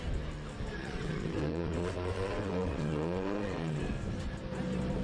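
Suzuki LT80 quad's small two-stroke engine revving up and down a few times, then holding a steadier pitch near the end.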